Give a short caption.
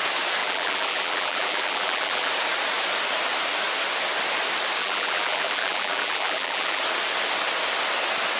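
Steady, even hiss picked up by a camera submerged in a swimming pool: water noise mixed with microphone hiss, with no distinct splashes or strokes standing out.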